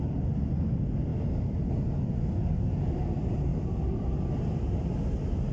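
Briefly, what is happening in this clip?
Keikyu 600 series electric train pulling out of a station, its wheels rumbling on the rails and its traction motors whining with a rising pitch as it gathers speed.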